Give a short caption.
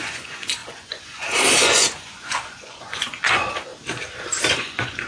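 Table-eating sounds: chopsticks clicking against ceramic bowls.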